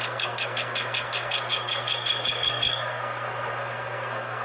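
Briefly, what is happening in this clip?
Metal lathe running with a steady hum while turning a cast flywheel.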